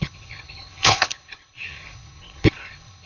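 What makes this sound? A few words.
air rifle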